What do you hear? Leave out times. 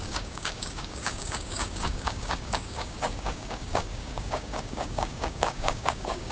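Rabbit close to the microphone.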